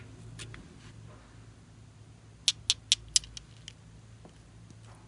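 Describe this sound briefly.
Sharp clicks of small nail-polish bottles being handled and tapped with fingernails: a few softer clicks.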